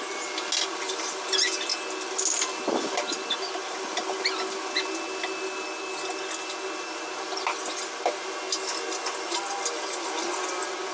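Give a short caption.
A plastic mug scooping water out of a nearly empty glass aquarium: scattered clicks, knocks and short squeaks of plastic rubbing on wet glass, over a steady hum.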